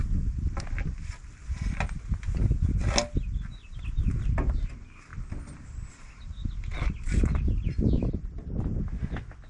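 A long wooden board being moved into place against timber roof framing: irregular low rumbling with a few sharp knocks.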